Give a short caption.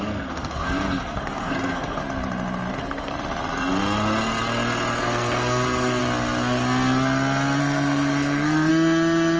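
Small single-cylinder engine of an RC model airplane running on the ground. It is throttled up slowly.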